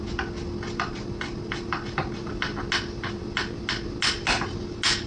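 Irregular light clicks and taps from screws and hardware being handled and driven by hand while a nightstand is assembled, growing louder near the end, over a faint steady hum.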